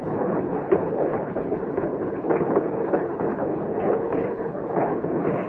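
Railroad freight car rolling down a classification-yard hump on steel wheels: a steady rumble with irregular clanks and knocks, muffled and thin as on an old film soundtrack.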